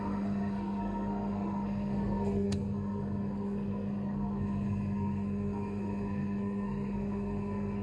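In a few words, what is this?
pressure washer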